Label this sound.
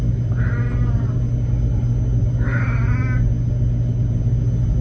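animal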